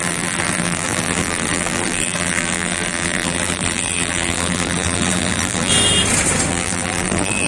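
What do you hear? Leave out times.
Steady engine hum and road noise of a moving vehicle in city traffic, heard from on board.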